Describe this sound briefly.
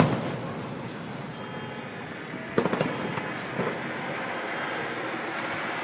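Aerial fireworks shells bursting: about five sharp bangs.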